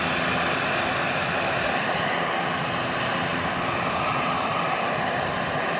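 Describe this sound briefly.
Turbine-powered Vario radio-controlled scale helicopter in flight: the steady whine of its small gas turbine over the rush of the rotor.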